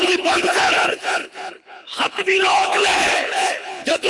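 A man's voice through a public-address loudspeaker, shouted and drawn out in an impassioned, wailing delivery, with a brief pause about halfway through.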